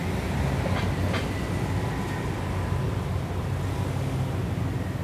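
Steady low rumble of street traffic, with vehicles passing, and two faint clicks about a second in.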